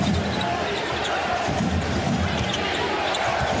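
Basketball dribbled on a hardwood court: repeated low bounces over the steady noise of an arena crowd.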